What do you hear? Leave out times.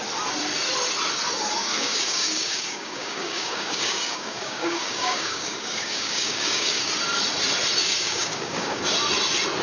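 CSX coal hopper cars of a freight train rolling past close by: a steady rolling rumble and hiss of steel wheels on rail, with brief scattered wheel squeals.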